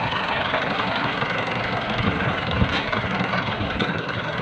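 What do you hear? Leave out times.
A 2010 Massey Ferguson 375 tractor's four-cylinder diesel engine runs steadily under load as it drags a spring-tine cultivator and a wooden plank leveller through tilled soil.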